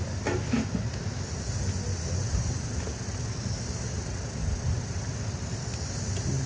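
Steady chorus of insects over an even hiss, with a couple of short clicks just under a second in.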